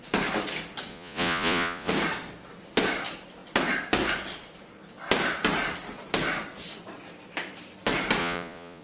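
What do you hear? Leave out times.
Boxing gloves punching a hanging heavy bag, the blows landing in quick bursts of several at a time with short gaps between them.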